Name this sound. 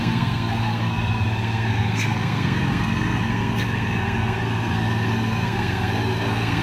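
tractor engine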